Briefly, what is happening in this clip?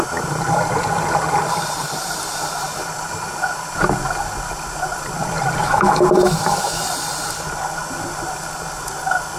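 Scuba diver's regulator breathing heard underwater.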